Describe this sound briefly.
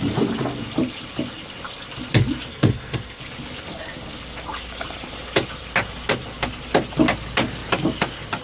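A series of sharp clicks or knocks.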